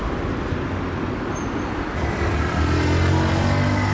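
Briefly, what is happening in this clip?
Bombardier Flexity M8D-NF2 low-floor tram approaching on street-level track and passing close by.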